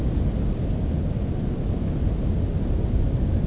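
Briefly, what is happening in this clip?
Steady low rumble of wind buffeting the microphone of a camera set in cattails.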